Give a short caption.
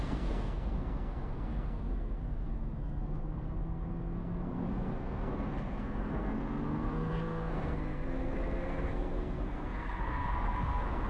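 Engine of a 2023 BMW M2, its twin-turbo inline-six heard from inside the cabin during a hard lap. Its pitch climbs under acceleration and falls on braking and gear changes.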